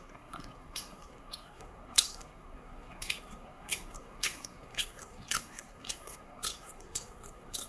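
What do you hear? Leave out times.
Close-miked chewing of a burger.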